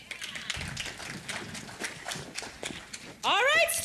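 Footsteps and shuffling of children moving about a stage floor, a quick, irregular run of taps. Near the end a voice starts a long, drawn-out call that rises in pitch.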